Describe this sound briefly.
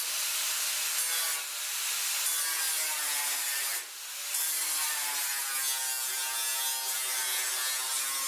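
Small electric angle grinder with a cut-off wheel slicing through sheet steel. The motor's whine wavers in pitch as the disc loads in the cut, over a loud hiss of grinding.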